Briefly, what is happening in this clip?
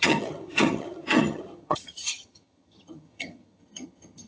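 Sharp metal-on-metal knocks on a rusty leaf spring shackle being worked loose after its rubber bushing was softened with a torch.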